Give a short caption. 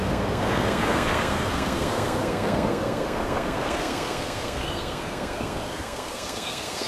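Ocean surf washing on a shore, a steady wash that swells and fades slowly.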